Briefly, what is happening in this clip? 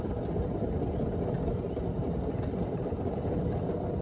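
Miniature ride-on railroad train rolling along the track.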